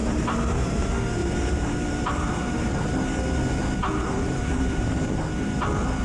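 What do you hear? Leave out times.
Onboard sound of a small cardboard RC plane in flight: steady wind rush over the airframe with the whine of its 2205 brushless motor and three-blade prop.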